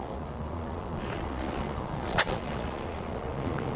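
A golf iron swung in an easy half swing, with one short, sharp swish about two and a half seconds in as the club comes through the bottom of the swing. A steady high-pitched drone of insects runs underneath.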